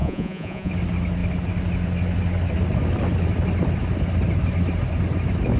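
Large diesel truck engine idling with a steady low drone that cuts off suddenly at the end.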